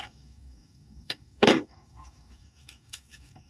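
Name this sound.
water pouring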